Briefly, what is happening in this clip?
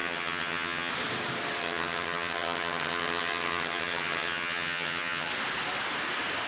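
Model trains running close by on metal track: a steady clatter and rumble of many wheels rolling over the rails.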